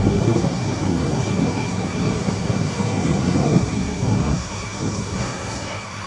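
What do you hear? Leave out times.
Motor-driven lift mechanism of a pop-up deck barbecue retracting. There is an uneven low rumble.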